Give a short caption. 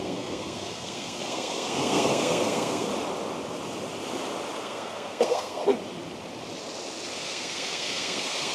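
Surf breaking on a beach.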